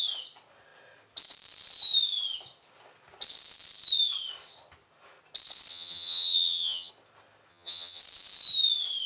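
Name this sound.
whistle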